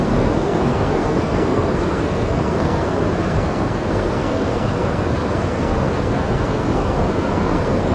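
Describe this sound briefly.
Steady rush of flowing creek water.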